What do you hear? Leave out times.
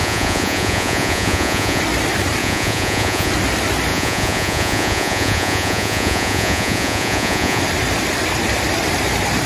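Shirogane Falls, a waterfall about 22 m high, pouring into its plunge pool with a steady rush of water.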